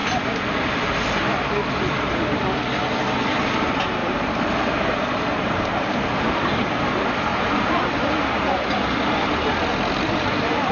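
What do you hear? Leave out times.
Farm tractor engine running steadily as it pushes a wrecked banger car, over a continuous background of many voices.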